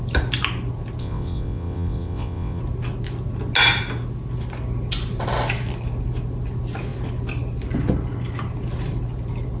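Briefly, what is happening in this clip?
Cutlery clicking and scraping against a dish while eating: a scattered series of light clicks.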